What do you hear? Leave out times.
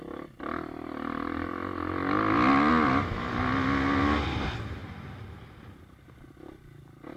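KTM EXC-F 250 four-stroke single-cylinder dirt bike engine being ridden hard, its pitch climbing again and again as it revs up through the gears and falling back between pulls.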